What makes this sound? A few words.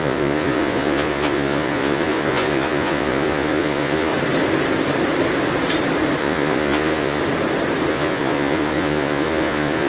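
rushing noise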